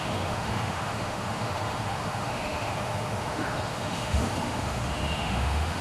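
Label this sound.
bird calls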